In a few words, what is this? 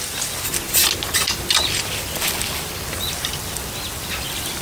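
clicks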